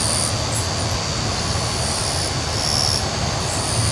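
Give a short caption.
Insects chirping in short high-pitched bursts, repeated irregularly over a steady thin high whine, with a low rumble beneath and an occasional faint click.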